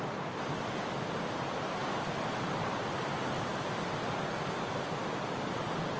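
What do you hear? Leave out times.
Ocean waves breaking on the shore with a very strong breeze blowing in off the sea: a continuous rush of surf that swells and eases only slightly.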